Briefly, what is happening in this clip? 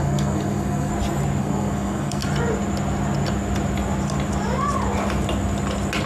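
Sparse small metal clicks and ticks as a screwdriver works the set screws of a sewing machine's rotary hook (shuttle) and the hook is turned by hand, over a steady low hum.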